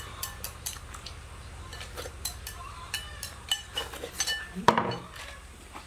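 Chopsticks clicking and scraping against a glazed rice bowl as rice is shovelled into the mouth: many quick, light clinks, some with a short ring. A louder clunk comes about four and a half seconds in.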